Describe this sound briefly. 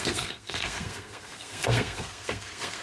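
Cardboard shipping boxes being handled: flaps scraping and rustling, with several dull knocks.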